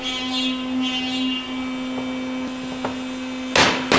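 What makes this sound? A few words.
mallet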